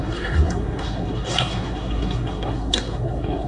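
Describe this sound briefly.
A person chewing a bite of sauced fried chicken wing.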